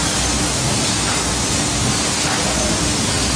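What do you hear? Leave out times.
UV varnish curing line running: a steady, even hiss of machine air noise with a faint low hum underneath.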